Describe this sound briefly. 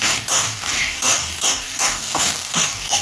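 Steel spoon stirring and tossing fried baby corn in a sauce-coated non-stick kadai, scraping and knocking against the pan, with the food frying and sizzling underneath.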